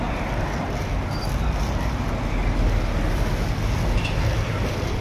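Steady outdoor background noise: a low rumble with an even hiss over it, with no distinct events.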